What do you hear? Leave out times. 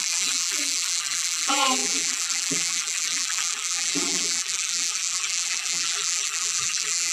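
Fish steaks sizzling steadily as they shallow-fry in hot oil in a pan, with occasional light clicks of a slotted metal spoon against the pan as they are turned and basted.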